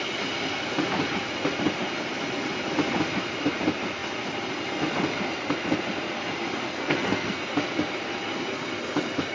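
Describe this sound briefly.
Passenger carriages of a diesel-hauled KAI train rolling past close by, wheels clattering over the rail joints in an irregular clickety-clack.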